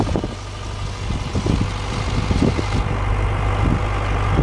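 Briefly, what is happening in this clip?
Tractor engine running steadily under load as it pulls a seed drill, with wind gusting on the microphone.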